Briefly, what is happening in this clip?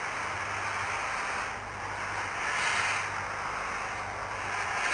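Narrow-gauge (750 mm) steam tank locomotive moving slowly with steam escaping: a steady hiss with a few louder swells of steam.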